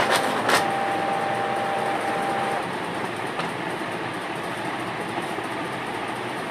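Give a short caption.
Steady rushing background noise with no clear source.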